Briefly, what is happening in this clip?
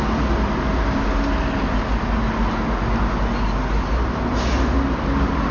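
Steady traffic on a busy multi-lane city road: a continuous rumble of engines and tyres.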